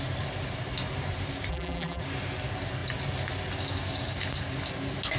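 Garlic cloves frying in hot olive oil in a pan: scattered small pops and crackles, getting busier near the end as the sizzle builds.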